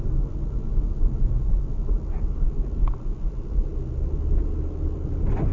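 Steady low road and engine rumble inside a moving car's cabin, recorded by a dash camera, with a thin, faint high whine over it. It grows louder near the end.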